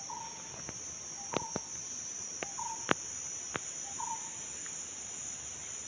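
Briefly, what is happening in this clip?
Steady high-pitched drone of insects.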